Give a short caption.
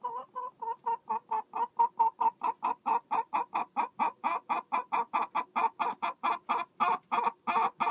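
Domestic hen clucking.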